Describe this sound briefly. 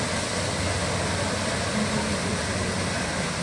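The sternwheel steamboat Natchez running as it pulls away: a steady low hum over a constant wash of noise from its machinery and its paddlewheel churning the water.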